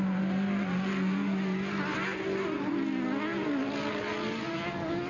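Autocross race car engines revving hard, their pitch rising and falling as the cars slide around a dirt corner, over a steady lower hum that stops about four and a half seconds in.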